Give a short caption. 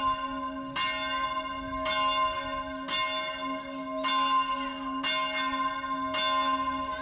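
A four-bell church peal in G-flat, swung in the Tyrolean style and ringing all together as the full peal for noon.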